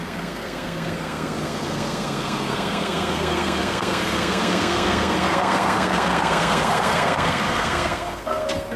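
Engine noise of a passing vehicle, growing louder to a peak about six seconds in, then fading away.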